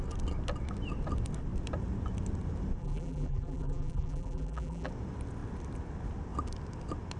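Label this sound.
traffic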